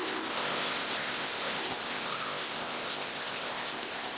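Heavy rain pouring down in a steady, even hiss with no break.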